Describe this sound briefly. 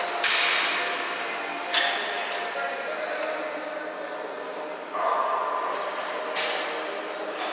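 Plate-loaded weight machine clanking during repetitions: sharp metal clinks and knocks at irregular intervals, a few louder than the rest, over steady gym background noise.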